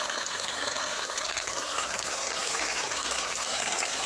Soundscapes > Nature
Ground beef cooking? Or babbling brook?
Cooking ground beef in a soup pot outside in Nova Scotia. There was a lot of liquid coming out of the ground beef. So it sounds like a babbling brook. Or a cauldron. Or probably a lot of other things. This is my own sound that I recorded. I used my cell phone to record it... which I know isn't very fancy but, using my zoom microphone kept picking up the wind (I was cooking outside.)
babbling, beef, brook, cauldron, cooking, flowing, gurgle, magic, stream, water, witch